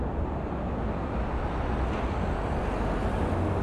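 Steady background ambience: a low, even rumble with a soft hiss, with no distinct events.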